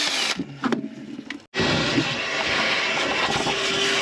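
Power drill boring a hole through the boat's structure: it runs, winds down about half a second in, then starts up again and runs steadily with a faint whine near the end.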